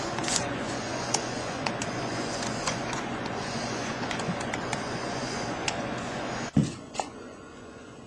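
Speaker wire being wound by hand into a flat pancake coil: light rustling and scattered small clicks of the wire and fingers against the disc, over a steady hiss. A single thump about six seconds in, after which it goes quieter.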